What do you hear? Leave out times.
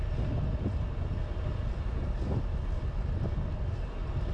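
Steady low rumble of a vehicle on the move, road and engine noise.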